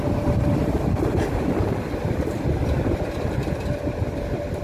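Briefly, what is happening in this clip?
A train passing.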